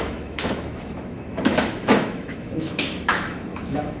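Folded white accordion door panels being pushed and shifted on a wooden floor: an irregular series of sharp clacks and scrapes, the loudest near the start and about two seconds in.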